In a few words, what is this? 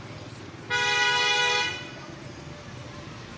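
vehicle horn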